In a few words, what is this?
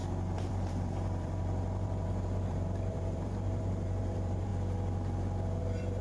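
engine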